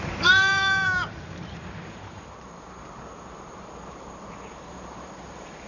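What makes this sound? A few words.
livestock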